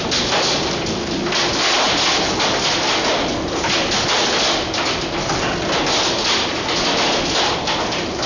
Punta Arenas, Región de Magallanes y de la Antártica Chilena, Chile - storm log - seaweed drying process
Seaweed drying process, wind = thunderstorm
"The Natural History Museum of Río Seco is located 13.5 km north (av. Juan Williams) of the city of Punta Arenas, in the rural sector of Río Seco, within the facilities of Algina SA; a seaweed drying Company, which have kindly authorized the use of several of their spaces for cultural purposes, as long as they do not interfere with the output of the Company. These facilities were built largely between 1903 and 1905, by the The South America Export Syndicate Lta. firm."
14 March 2019